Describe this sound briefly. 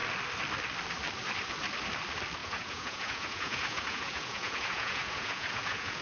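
Steady rushing wind and road noise on the microphone of a motorcycle ridden at speed during a drag run.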